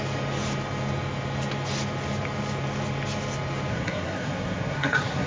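Soft, faint swishes of a pastry brush spreading egg wash over a proofed yeast-dough loaf, heard over a steady low hum. A light click comes near the end.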